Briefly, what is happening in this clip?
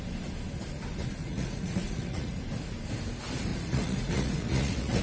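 Freight train wagons rolling past close by.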